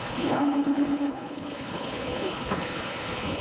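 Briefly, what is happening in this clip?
CNC servo press brake running, its servo-driven back gauge moving along the X and R axes: a steady mechanical running noise.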